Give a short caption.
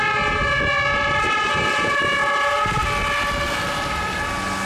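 Fire-service two-tone sirens (German Martinshorn) sounding, jumping back and forth between a high and a low note.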